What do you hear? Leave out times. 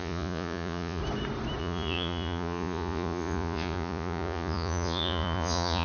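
Garden birds chirping and trilling in short, scattered calls over a steady low outdoor background noise.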